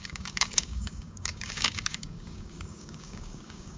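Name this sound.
crinkling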